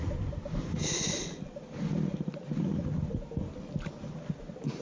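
Close handling noise: clothing rustling and light clicks as fingers bait a fishing hook, with one brief hiss about a second in.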